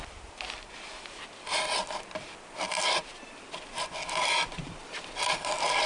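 Hand auger's spiral bit boring into a wooden plank, rasping as it shaves the wood. Starting about a second in, there are four rasping strokes a little over a second apart, one with each turn of the auger.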